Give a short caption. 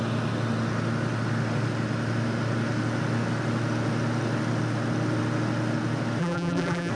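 Steady drone of a single-engine microlight's engine and propeller, heard inside the cockpit on the landing approach.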